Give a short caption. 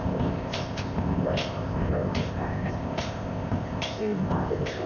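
Indistinct voices of people talking in the background over a steady low hum, with a faint regular ticking throughout.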